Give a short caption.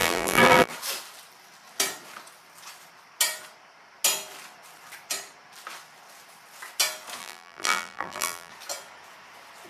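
Plastic-bagged light pods and wiring being handled and set down on a steel workbench.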